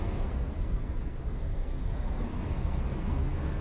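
Car cabin noise while driving on a wet road: a steady low rumble of engine and tyres on wet pavement, with a faint steady hum joining about two and a half seconds in.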